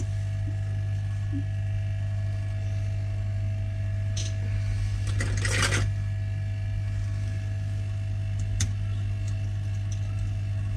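Steady low hum with faint steady tones above it. A few small clicks and a brief rustle about halfway through come from small parts being handled.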